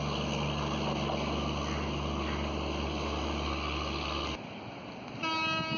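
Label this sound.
train horn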